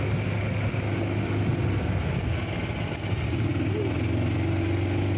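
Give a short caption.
Small gasoline engine of a golf cart running steadily as the cart drives along, a constant low hum with road noise.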